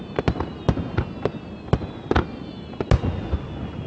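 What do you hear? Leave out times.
Aerial fireworks shells bursting in rapid succession.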